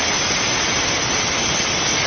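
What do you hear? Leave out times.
Angle grinder's abrasive disc grinding into the steel of an adjustable wrench: a loud, steady, high hissing whine.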